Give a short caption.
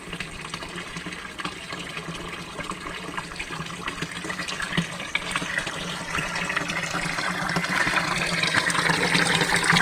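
Spring water pouring steadily in a thin stream from a rusty pipe spout of a stone fountain into the pool beneath.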